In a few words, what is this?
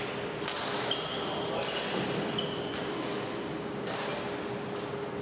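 badminton rally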